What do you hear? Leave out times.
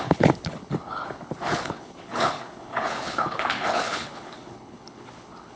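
A dog eating dry kibble from a stainless steel bowl: irregular crunching and chewing, with clicks of kibble and teeth against the metal.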